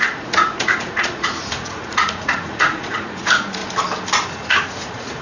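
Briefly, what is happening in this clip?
Hands pressing and smoothing sheets of crepe paper down into water in a plastic tub.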